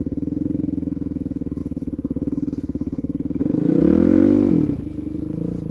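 Suzuki DR-Z400SM's single-cylinder four-stroke engine running at low revs with a fast, even pulse. About three and a half seconds in it revs up and falls back within a second or so, the loudest moment, then settles to low revs again.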